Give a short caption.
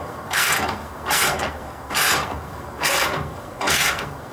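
Ratchet wrench worked back and forth to tighten a nut on a bolt: a short rasping run of clicks on each backswing.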